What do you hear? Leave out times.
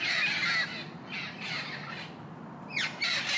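Macaws squawking: runs of rapid, harsh calls with short pauses between the runs.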